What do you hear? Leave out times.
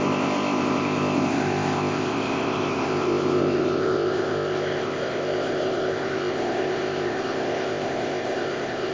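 Diesel engine of a ready-mix concrete truck running steadily, with an even, unchanging pitch.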